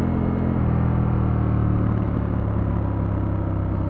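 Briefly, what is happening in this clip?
2024 Triumph Scrambler 1200 X's 1200 cc parallel-twin engine and exhaust, heard from the rider's seat.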